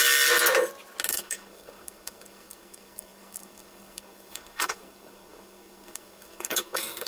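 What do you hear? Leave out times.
Scroll saw running, its blade cutting wood along a gear-toothed wheel pattern: a steady motor hum with the hiss of the blade in the cut.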